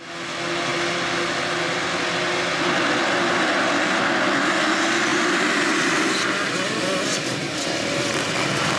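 A pack of motocross bikes racing together, their engines at high revs merging into one loud, continuous drone. It comes in after a brief dropout at the start and builds to full loudness over the first few seconds.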